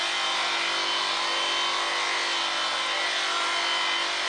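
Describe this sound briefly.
Electric sheep-shearing handpiece running continuously as it cuts through a sheep's fleece: a steady motor hum and buzz.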